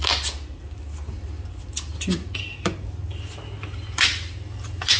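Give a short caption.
Sleeved trading cards handled on a tabletop.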